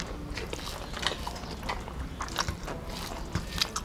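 Close-up eating sounds: chewing and lip-smacking on a mouthful of rice and curry, with fingers squishing and mixing rice on the plates, heard as quick irregular clicks over a steady low hum.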